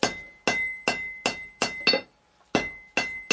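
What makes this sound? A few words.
hammer and anvil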